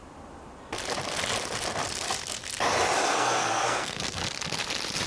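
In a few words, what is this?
plastic packaging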